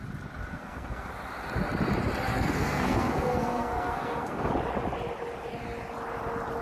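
Wind buffeting the microphone over road noise, with a dump truck's engine passing close by. It gets louder about two seconds in.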